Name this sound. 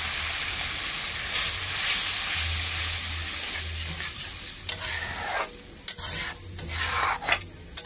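frying pan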